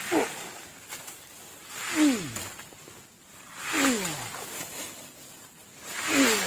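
A long rattan vine being hauled through the forest undergrowth in repeated pulls about every two seconds, each pull a swishing rustle of vine and leaves with a short tone falling steeply in pitch.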